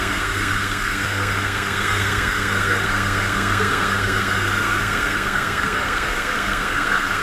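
Propeller plane's engine droning steadily, mixed with the rush of wind through the open jump door.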